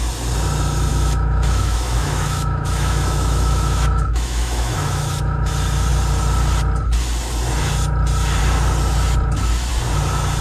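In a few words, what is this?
airbrush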